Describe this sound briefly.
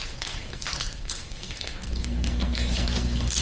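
Bolts and hand tools on an engine block: scattered small metal clicks and clinks, with latex-glove rustle, as the timing chain tensioner's long bolts are threaded in by hand.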